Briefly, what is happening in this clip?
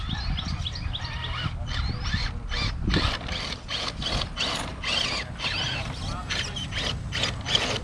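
Radio-controlled scale crawler truck clambering over rock and a wooden log.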